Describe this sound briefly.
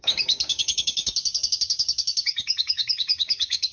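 Lovebird ngekek: long runs of fast, high, chattering trill, four in all.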